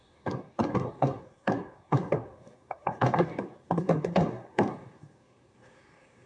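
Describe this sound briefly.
A fist knocking on a front door.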